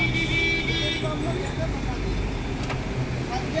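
Road traffic running close by, with a vehicle horn sounding for about a second near the start and a single sharp click about three seconds in.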